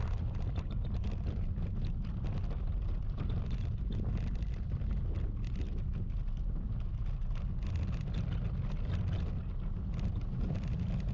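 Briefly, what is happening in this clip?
Steady low rumble with a crackling hiss above it: wind buffeting the microphone while travelling.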